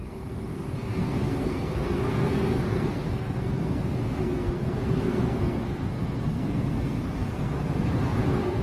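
Frecciarossa 1000 (ETR 400) high-speed electric train running through the station alongside the platform. It grows louder over the first second or two as it draws level, then holds a steady loud rush with a wavering hum.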